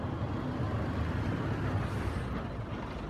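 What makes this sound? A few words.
truck engine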